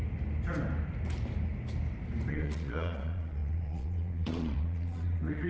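A baseball smacks into a catcher's mitt once, sharply, about four seconds in, with a few softer knocks earlier. A steady low hum and brief faint voices run underneath.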